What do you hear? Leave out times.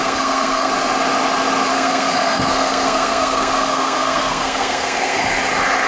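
Hand-held hot-air plastic welding gun blowing steadily with a constant fan whine as a plastic gutter liner is heat-welded and rolled into the seam.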